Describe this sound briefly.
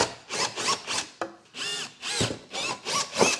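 Small cordless drill run in many short trigger bursts, its motor whine rising and falling, pre-drilling mounting holes in a plastic electrical enclosure.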